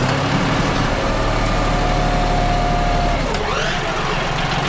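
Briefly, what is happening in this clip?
John Deere 5055E tractor's three-cylinder diesel engine running loud and close, its pitch rising and falling again and again as the loader and grapple bucket push against a tree.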